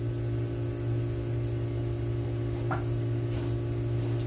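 Schneider Conext SW+ inverter humming steadily while it supplies about 0.9 kW of load, with a faint click about three seconds in.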